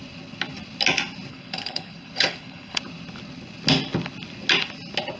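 Irregular sharp clicks and ticks as a compact trim router's base and bit assembly is turned and handled by hand, the loudest click about three and a half seconds in.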